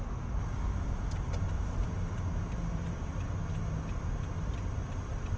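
Steady low rumble of a car's engine and tyres on a snow-covered road, heard from inside the cabin while driving, with a brief hiss near the end.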